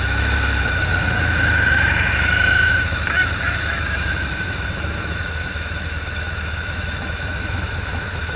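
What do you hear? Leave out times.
Harley-Davidson V-twin motorcycle engines running as a group of bikes pulls away and rides off.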